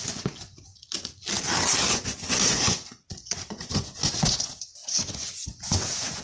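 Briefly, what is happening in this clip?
Cardboard shipping box being handled and its flaps pulled open by hand.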